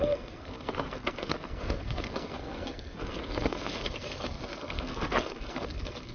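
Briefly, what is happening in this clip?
Mountain bike descending fast down a steep dirt singletrack: a continuous rough rumble of knobby tyres over dirt and grass, with frequent rattles and knocks from the bike over bumps.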